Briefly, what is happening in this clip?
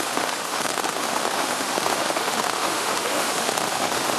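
Torrential rain pouring steadily onto a flooded street, a dense even hiss.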